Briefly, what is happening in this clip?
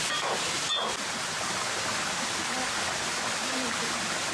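Steady rushing hiss from a shallow mountain stream running past an open wood-fire kitchen and a pan of meat cooking over the flames. A few light metal clinks come from a steel ladle stirring in the pan.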